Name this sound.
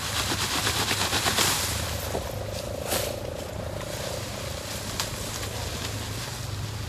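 rustling plants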